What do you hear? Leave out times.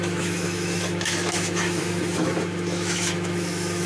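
A fork clinking and scraping against dishes as food is stirred and picked up, with a few light knocks scattered through, over a steady low hum.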